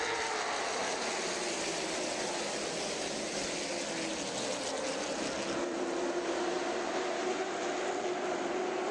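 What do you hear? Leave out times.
Stock car engines racing around a short oval, a loud steady drone whose pitch swells and sags as cars go by.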